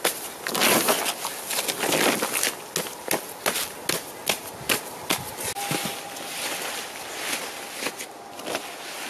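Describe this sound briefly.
A tarp wrapped around a load of clay rustling and crinkling as it is folded and pressed down by hand.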